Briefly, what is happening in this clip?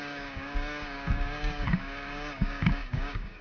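Small youth dirt bike engine revving up and easing off again and again as the throttle is worked, over rough ground.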